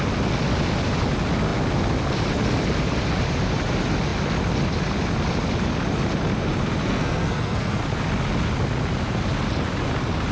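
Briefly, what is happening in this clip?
Car driving at steady speed: continuous tyre-on-road and wind noise, a dense low rumble with a hiss above it, unchanging throughout.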